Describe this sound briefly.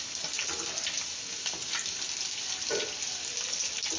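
Bread rolls deep-frying in hot refined oil in a kadhai: a steady sizzle with many scattered crackling pops, while a wooden spatula now and then stirs and turns them in the oil.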